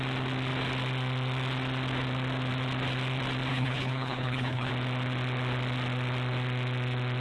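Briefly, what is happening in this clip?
HobbyZone Cub RC plane's electric motor and propeller, heard from the on-board camera, running as a loud, steady drone in flight.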